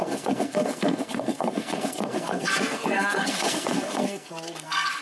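Fast, rhythmic clinking and knocking of a utensil against a pot or dish, about six knocks a second. A woman's voice sings over it from about two and a half seconds in.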